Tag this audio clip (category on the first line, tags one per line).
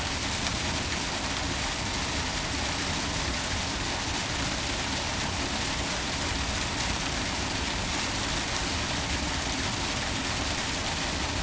Sound effects > Natural elements and explosions
water
urbain
FR-AV2
France
Early
NT5
Early-morning
Tarn
Tascam
Mono
Albi
81000
Outdoor
Single-mic-mono
2025
Rode
City
handheld
waterfall
Saturday
WS8
Occitanie
hand-held
Wind-cover
morning